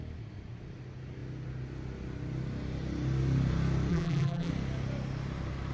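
A motor vehicle's engine running with a low, steady rumble, growing louder to a peak around the middle and then easing off.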